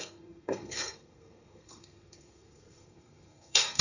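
Metal spoon scraping and clinking against a steel saucepan of hot milk while stirring, with a couple of light clicks. Then a quiet stretch, then a sharp, loud metal clatter near the end.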